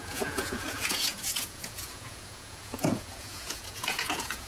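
Pokémon trading cards being handled: soft rustles and light taps of card stock. There is one sharper tap about three seconds in and a quick cluster of taps near the end.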